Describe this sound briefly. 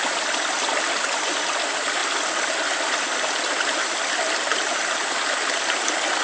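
Shallow creek flowing steadily, with water splashing over rocks in small cascades into a pool.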